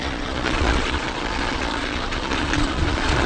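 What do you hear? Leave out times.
Mountain bike riding a dirt singletrack trail: wind buffeting the camera microphone over tyre rumble and bike rattle.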